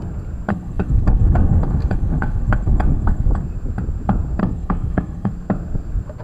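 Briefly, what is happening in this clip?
Hammer striking a hand chisel on masonry.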